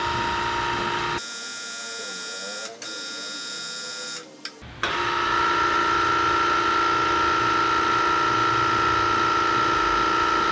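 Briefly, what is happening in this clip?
Electric hydraulic pump of a shop-built hydraulic press running with a steady whine as the ram extends, worked from the pendant push-button control. A few clicks come just before it starts.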